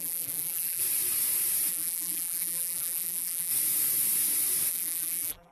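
Bathroom sink faucet running hard into the basin with water spraying and splashing. The rush of water gets louder about a second in as the tap is turned up, and cuts off suddenly near the end.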